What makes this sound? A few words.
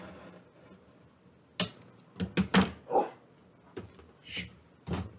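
rotary cutter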